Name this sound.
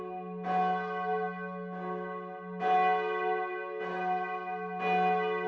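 church bell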